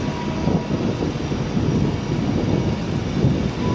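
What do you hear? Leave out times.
A train moving on the tracks at a station, its wheels rumbling on the rails.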